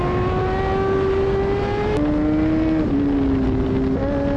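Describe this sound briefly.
Kawasaki Ninja ZX-10R's inline-four engine running at high revs under load.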